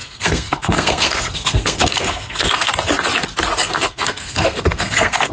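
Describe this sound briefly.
Plastic squeeze pouches being laid one after another into a plastic storage bin: a continuous run of crinkling packaging and small clicks and clacks as the plastic spout caps knock against each other and the bin.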